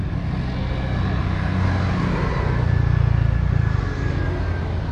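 A small motorcycle engine passes close by, loudest about three seconds in, over the steady noise of street traffic.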